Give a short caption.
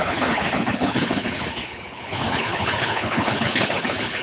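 Indian Railways passenger train with an electric locomotive: a short horn blast as it approaches.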